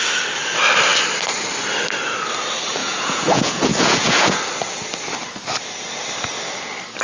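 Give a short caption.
Layered everyday indoor recordings.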